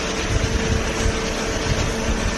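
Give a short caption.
Cardboard baling machinery running in a steady hum with a fixed tone.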